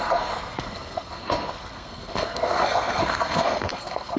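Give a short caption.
Water gushing from a pipe outlet into a pond and churning the surface, with frequent irregular sharp splashes as fish leap and drop back into the water.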